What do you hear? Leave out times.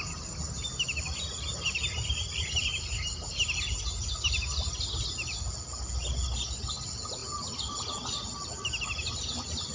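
Outdoor grassland ambience.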